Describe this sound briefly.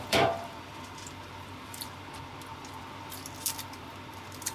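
Scattered clicks and taps of a kitchen knife and hands on a plastic cutting board while mirugai clam meat is cleaned and trimmed.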